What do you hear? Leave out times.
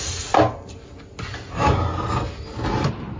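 A pan of buns being loaded into a small countertop toaster oven: scattered clicks and the pan and its foil scraping against the metal rack.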